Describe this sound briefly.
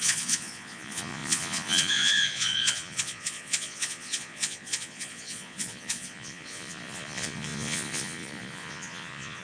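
Hand grass shears snipping carabao grass, a quick run of sharp metal clicks. A motor vehicle passes.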